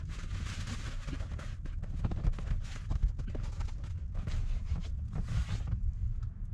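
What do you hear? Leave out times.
Reflective bubble-foil windshield sunshade crinkling and crackling as it is unfolded and pressed against the inside of the glass, with a couple of sharper knocks.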